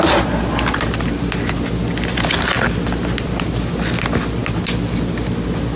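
Small retail box and packaging handled by hand: a brief rustle at the start, then scattered light clicks and taps, with another short rustle about two and a half seconds in.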